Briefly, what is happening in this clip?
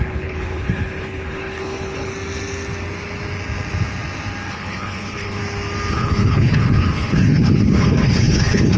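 Radio-controlled model airplane's propeller motor droning overhead.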